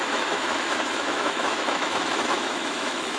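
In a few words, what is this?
machinery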